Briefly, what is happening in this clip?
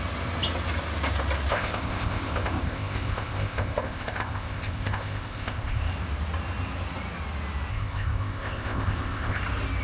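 Heavy diesel construction machinery running with a steady low rumble.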